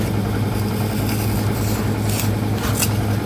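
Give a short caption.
Close-up crackling and scratching of coarse hair as cornrows are unpicked with a wooden comb and fingers.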